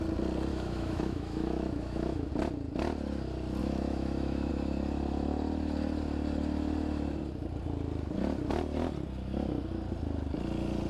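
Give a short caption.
Sport ATV engine running under throttle on a trail ride, its pitch rising and falling as the throttle changes, with several knocks and rattles from the machine going over bumps.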